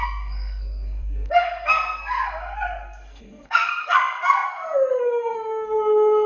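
Young Siberian husky howling from separation anxiety at being left alone. A few short yips and woo-woo calls come first, then from about four seconds in one long howl that slides down in pitch and holds.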